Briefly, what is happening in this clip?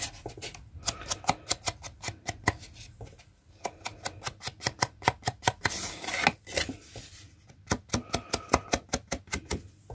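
Finger sponge dauber dabbed quickly against the edges of cardstock, inking them.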